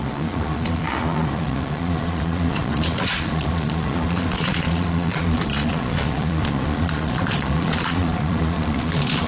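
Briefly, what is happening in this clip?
Plastic bag crinkling and rustling as food is handled in it.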